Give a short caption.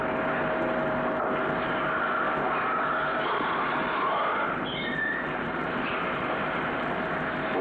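Steady, loud background noise with a constant mid-pitched hum, of the kind made by a running vehicle or machinery under a recording.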